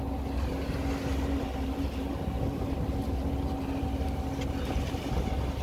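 Tour boat's engine running steadily: a low rumble with a constant hum over it.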